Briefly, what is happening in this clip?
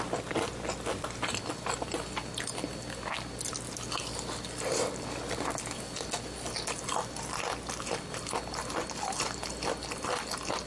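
Close-miked biting and chewing of a seasoned, crisp-coated fried chicken drumstick, the coating crunching between the teeth in many irregular crisp bites and chews.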